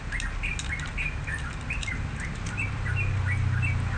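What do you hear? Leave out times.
Small birds chirping in quick twittering runs in the background over a steady low hum, with light clicks from handling.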